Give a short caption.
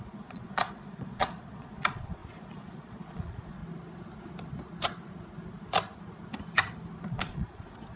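Fingers tapping and poking clear glitter slime, making irregular sharp sticky clicks and pops, some in quick runs, over a low steady hum.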